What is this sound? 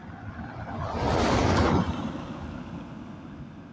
Sound effects > Vehicles
car driving by
automobile, drive, car